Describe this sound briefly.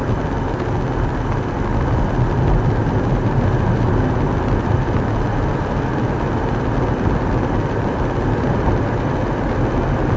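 Steady road and engine noise of a car being driven, heard from inside the car.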